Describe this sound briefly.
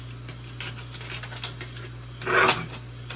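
Hard plastic robot body cover being handled: scattered light clicks and taps as it is set on and lifted off the chassis.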